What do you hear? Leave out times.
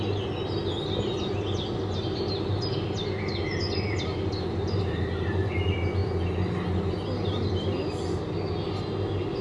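Small birds chirping repeatedly in short, high calls over a steady low background rumble.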